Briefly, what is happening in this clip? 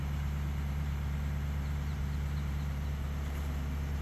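Tadano ATF 100G-4 mobile crane's diesel engine running with a steady low drone as the crane holds and swings a suspended catamaran.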